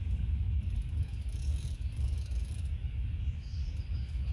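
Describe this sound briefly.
Lakeside ambience with a steady low rumble and birds chirping.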